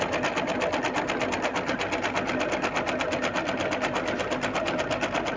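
Janome sewing machine running at a steady speed, a rapid, even run of needle strokes as it sews an appliqué stitch around the edge of a fabric flower.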